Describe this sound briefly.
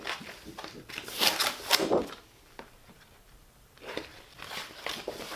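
A plastic cutting mat and sheets of vinyl being handled, peeled and laid down: irregular rustling and crackling, with several louder swishes.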